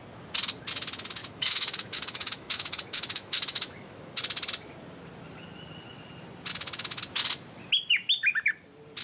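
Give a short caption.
Caged bulbul calling excitedly: quick runs of notes that fall in pitch, mixed with harsh, raspy chattering, in repeated bursts with short pauses.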